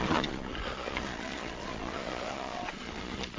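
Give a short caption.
Mountain bike descending a trail: steady tyre noise on the dirt with scattered knocks and rattles from the bike over bumps, and wind on the microphone.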